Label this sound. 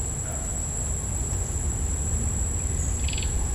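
insect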